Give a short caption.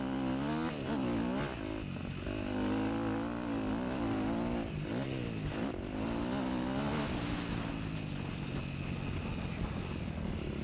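Dirt bike engine revving hard on a motocross track. Its pitch repeatedly climbs and drops as the rider accelerates through the gears and rolls off the throttle for jumps and turns.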